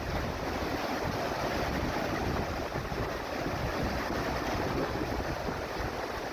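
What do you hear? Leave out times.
Shallow river rushing steadily over rocks through white-water rapids.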